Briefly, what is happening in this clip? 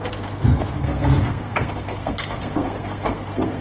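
AEG Lavamat Protex front-loading washing machine in its wash tumble: a steady low hum from the turning drum, with wet laundry flopping and scattered soft clicks.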